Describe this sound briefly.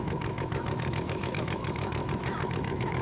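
Boat engine running steadily, with a steady whine on top of its rapid firing.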